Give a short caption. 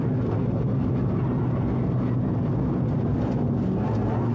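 Rally car engine running hard, heard from inside the cabin.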